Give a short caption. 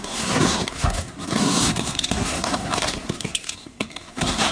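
Snap-off utility knife slitting plastic packing tape along the seams of a cardboard box, with cardboard flaps scraping and rustling as they are worked open. The sound comes in irregular bursts, on and off.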